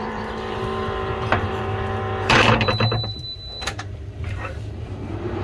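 Steady electric hum of a kitchen appliance with a faint whine, cut off by a sharp clatter a little under halfway through, followed by a short high-pitched beep about a second long.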